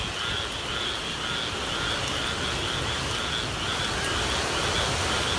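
Frogs calling in a steady, pulsing chorus, about two calls a second, over the low rumble of hurricane wind and rain.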